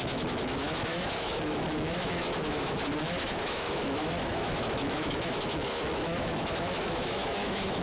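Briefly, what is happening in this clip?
A Ford Mustang GT's V8 and a Nissan Sentra revving hard side by side, their flame-tuned exhausts popping and crackling loudly.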